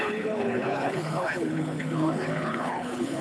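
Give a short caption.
Crowd chatter: many overlapping voices talking at once at a steady level, with no single speaker standing out.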